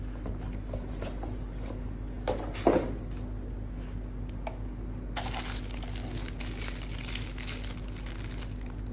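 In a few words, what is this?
plastic bag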